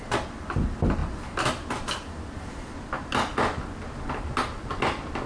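Small screwdriver undoing screws in a laptop's bottom panel: irregular light clicks and scrapes of the tool on the screws and case.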